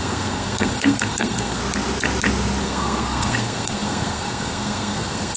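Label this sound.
GPS button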